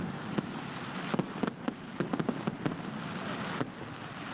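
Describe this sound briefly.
Aerial fireworks display with shells bursting overhead.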